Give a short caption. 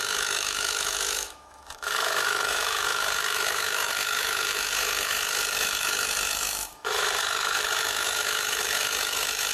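Turnmaster's round tungsten carbide cutter shaving the outside of a wooden bowl blank spinning on a lathe: a scraping hiss of cutting in several passes, each cut off abruptly.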